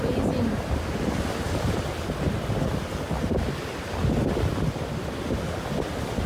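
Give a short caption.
Surf washing on the beach with wind buffeting the microphone.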